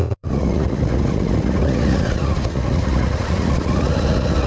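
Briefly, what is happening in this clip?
Honda Africa Twin's parallel-twin engine running under way as the bike is ridden along a gravel track, heard from on board the bike.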